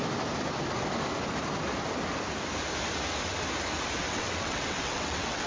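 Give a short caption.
Mountain creek rushing over granite boulders in cascades and a small waterfall.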